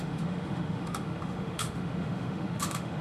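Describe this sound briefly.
Scattered small clicks and cracks of cooked crab shells being broken and picked apart by hand, a few of them in quick runs, over a steady low hum.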